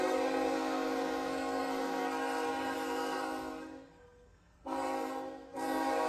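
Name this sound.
train horn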